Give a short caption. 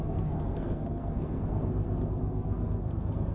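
A city bus running, heard from inside the passenger cabin: a steady engine hum and road rumble.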